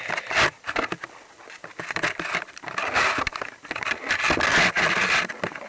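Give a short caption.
Handling noise: the camera's microphone rubbing and knocking against the arm and shirt of the person holding it, a loud, irregular scraping crackle full of sharp clicks.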